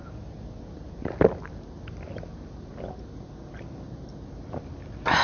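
A person drinking juice from a glass mug close to the microphone: a run of swallows and small throat and mouth clicks, the sharpest about one and a half seconds in, ending with a loud breathy exhale near the end.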